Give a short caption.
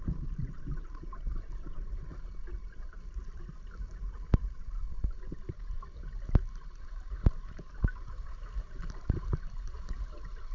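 Underwater sound through a camera's waterproof housing: a muffled, steady rush of river water with a low rumble, broken by many scattered small clicks and crackles.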